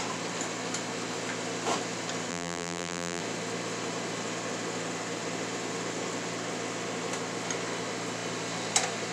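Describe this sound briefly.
Forge running with a steady rush of air and a low hum, with a few light metal clinks as a wrench twists a hot bar held in a vise.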